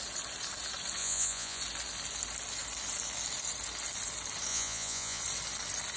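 Soy sauce boiling and sizzling in a pan around pieces of fried fish, a steady hiss.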